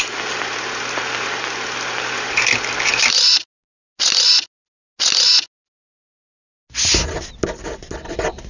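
Film camera mechanism sounds in short separate snippets: sharp clicks, two brief scraping bursts, then a run of small clicks and knocks, with dead silence between them.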